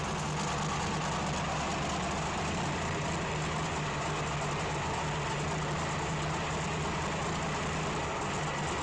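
Twin-turbocharged drag-racing snowmobile engine idling loudly and steadily.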